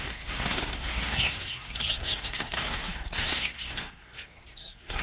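Young budgerigars' wings flapping as a flock flutters out of a cloth bag and around a cage, easing off for about a second near the end.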